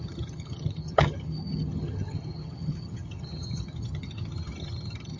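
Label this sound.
movement noise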